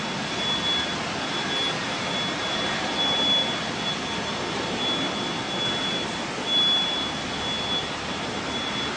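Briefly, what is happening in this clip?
Airbus A380 four-engine jet climbing out at takeoff thrust.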